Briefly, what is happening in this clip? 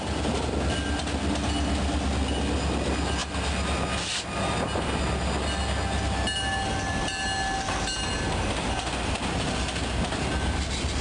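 Diesel freight locomotive's air horn sounding three blasts, the last the longest and loudest, over the steady low rumble and wheel clatter of a moving freight train. The horn is sounded for a road grade crossing by a Norfolk Southern locomotive.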